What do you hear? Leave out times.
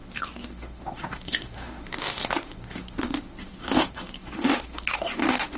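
Close-miked chewing and crunching of spicy marinated raw crab (yangnyeom-gejang), shells and all.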